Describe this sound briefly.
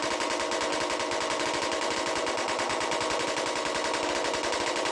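Suzuki RM250's single-cylinder two-stroke engine running on a straight pipe, really loud, with a fast, even crackle of exhaust pulses, on its first run after a full engine rebuild.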